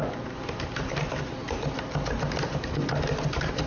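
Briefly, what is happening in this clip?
Varmilo VA87M tenkeyless mechanical keyboard with silent red linear switches being typed on steadily: a continuous run of quick, overlapping keystrokes.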